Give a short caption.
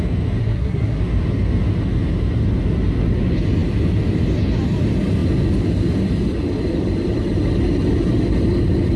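Steady low rumble of a jet airliner's cabin in flight.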